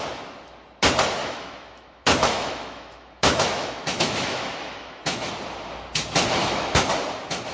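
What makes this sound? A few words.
pistol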